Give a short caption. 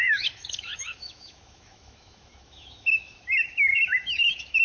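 Small birds chirping and twittering in quick, repeated calls.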